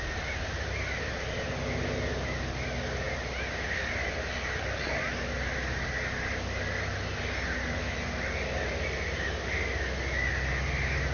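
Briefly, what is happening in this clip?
A steady background of many small overlapping bird calls.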